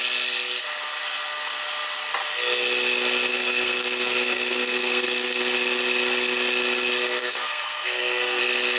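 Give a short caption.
Milling machine cutting aluminum with a large 2-flute end mill: a steady whine and hum with a loud hiss of the cut, in several passes that ease off briefly between them.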